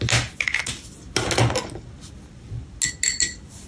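A few light clicks and taps of hard craft tools on the work surface, a clear acrylic stamp block and a brush marker being handled and set down. The taps are scattered over the first two seconds, with a quick cluster of clicks about three seconds in.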